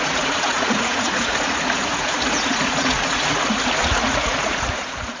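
Shallow stream running over rocks: a steady rush of flowing water that fades out at the end.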